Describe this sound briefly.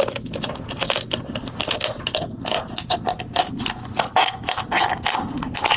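Poultry shears cutting along the backbone of a raw whole chicken, snipping through skin and rib bones.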